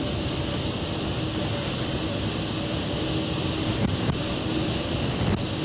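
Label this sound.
gas engine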